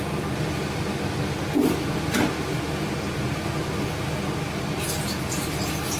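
A steel ladle knocks twice, sharply and briefly, as batter is scooped and poured onto the pan, over a steady low kitchen hum.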